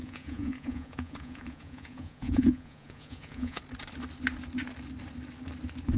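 Dry crunchy powder and its broken chunks being squeezed and crumbled by hand, with a patter of falling grains and many small crackles. A louder crunch comes about two and a half seconds in and another near the end.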